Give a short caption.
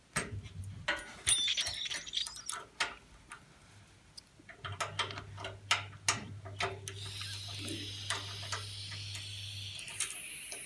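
Sharp clicks and taps of a brass radiator bleed key and its metal key ring working the bleed valve of a panel radiator.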